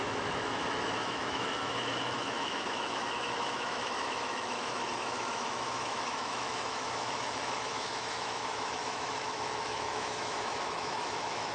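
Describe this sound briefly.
Alsthom diesel-electric locomotive's engine running steadily as it hauls a train past.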